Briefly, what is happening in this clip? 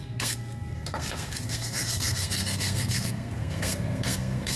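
Wire brush scrubbing rust off the steel lower shock-absorber mounting stud on a Toyota Innova's rear axle in rapid back-and-forth strokes, cleaning it before grease goes on.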